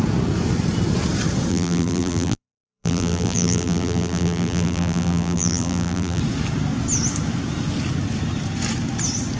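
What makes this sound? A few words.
wind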